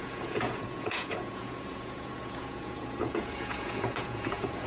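Light clicks and taps of a small circuit-board push-button module being handled and fitted onto an MDF panel: two sharp clicks within the first second or so, then a few fainter ones later, over a low steady hum.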